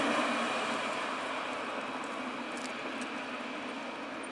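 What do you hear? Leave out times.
Alstom Citadis trams passing on street track.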